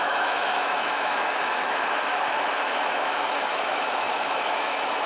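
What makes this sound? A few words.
hot-air blower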